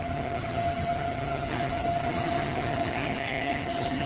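Seoul Subway Line 5 train car coming to a stop at a station: a steady low rumble with a constant thin whine, a couple of faint clicks, then a short hiss near the end as the doors open.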